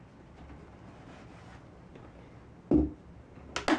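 A hand staple gun firing staples through bias tape and fabric into the wooden table frame: one sharp snap about three seconds in and another near the end, with soft handling of the tape between.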